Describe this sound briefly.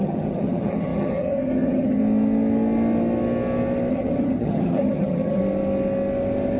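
Honda Civic Type R's 2.0-litre i-VTEC four-cylinder engine running hard at high revs on track, heard from inside the cabin with wind and road noise.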